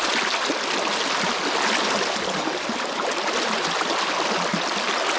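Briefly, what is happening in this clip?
Shallow river running over a stony bed.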